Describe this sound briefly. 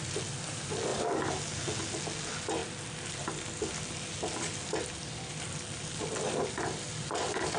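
Diced potatoes and gongura leaves frying in oil in a pan with a steady sizzle, while a wooden spatula stirs and scrapes them in irregular strokes against the pan.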